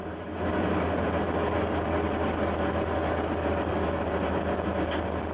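Caterpillar 320 excavator's diesel engine and hydraulics running steadily, heard from inside the cab, getting louder less than half a second in as the engine takes up hydraulic load while a bucket of fill is dumped into the dump truck.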